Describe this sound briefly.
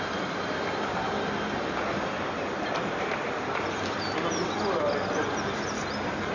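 Steady city road traffic noise from passing cars and trucks.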